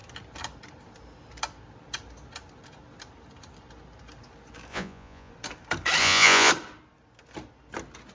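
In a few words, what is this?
power tool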